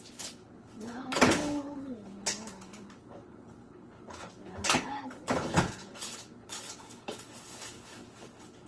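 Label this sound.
cupboard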